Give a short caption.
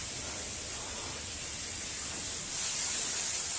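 Steady hiss of a pressure washer spraying water.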